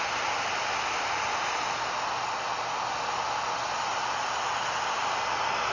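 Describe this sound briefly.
Hot-air blower running steadily, a constant rushing hiss of air aimed at the PVC to soften a glued spot.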